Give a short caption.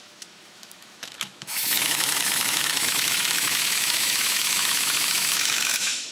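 Pneumatic impact wrench hammering on a differential's pinion nut: a couple of short clicks.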